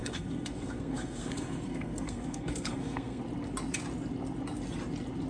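Hands kneading raw beef tips and chopped bell peppers in a stainless steel bowl: soft wet squishing with scattered small clicks, over a steady low background noise.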